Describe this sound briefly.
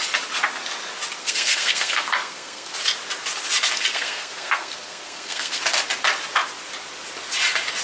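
Pages of a large paper instruction manual flipped by hand.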